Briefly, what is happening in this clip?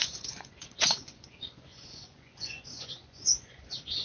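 Small birds chirping in the background.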